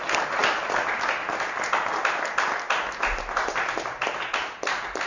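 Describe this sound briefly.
Audience applauding.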